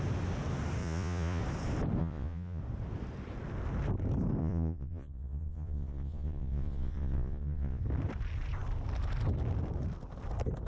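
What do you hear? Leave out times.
Wind rushing hard over a skydiver's helmet-camera microphone in freefall.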